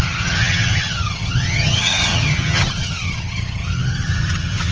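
Adventure motorcycle engine revving up and down repeatedly as the bike pulls away over rough ground, with one bigger rev about two seconds in.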